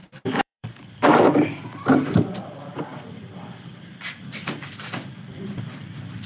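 Rustling and knocking from a phone being handled close to its microphone: two loud rough scrapes a second or so in, then a few lighter clicks.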